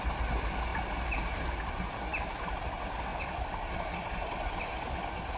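Steam locomotive working away with its train of coaches: a steady rush of steam and a low rumble, with short high chirps every second or so.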